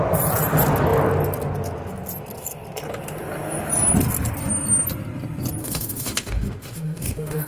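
Keys jangling, with clicks and rattles as a glass storm door is handled and pulled open.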